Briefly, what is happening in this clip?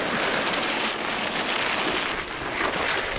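Motorcycle jeans and jacket scraping along asphalt as a rider is dragged on a tow rope in an abrasion test: a steady, coarse scraping hiss that swells and eases a little.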